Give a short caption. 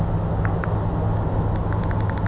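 Steady low droning hum over outdoor background noise.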